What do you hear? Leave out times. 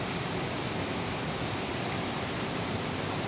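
Steady rushing, bubbling water noise from aerated concrete fish-rearing tanks.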